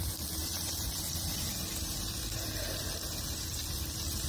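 Sausage, peppers and onion frying in a pan on a portable hot plate: a steady sizzle with faint crackles.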